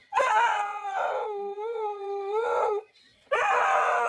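Siberian husky howling: one long howl of about two and a half seconds with a slowly wavering pitch, then after a short breath a second howl that runs on to the end.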